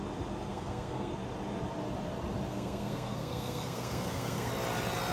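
Electric rack-railway train of the Lauterbrunnen–Wengen line running uphill, heard from inside the carriage: a steady traction-motor hum and running noise. About four seconds in, a higher whine rises and falls over it.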